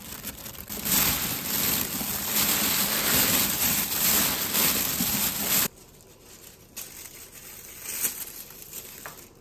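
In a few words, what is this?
plastic bag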